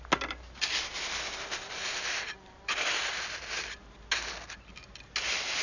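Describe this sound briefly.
A small metal trowel scraping and stirring gritty gravel fill material in irregular strokes.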